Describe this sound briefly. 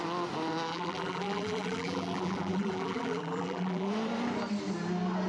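Touring autocross race car engines racing on a dirt circuit, the pitch repeatedly climbing as they rev and dropping back at each gear change or lift, with several cars overlapping.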